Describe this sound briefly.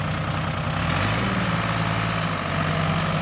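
Hy-dynamic Dynahoe backhoe's Detroit Diesel four-cylinder diesel engine running.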